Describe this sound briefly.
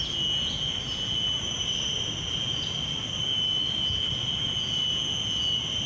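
Steady, high-pitched droning of insects.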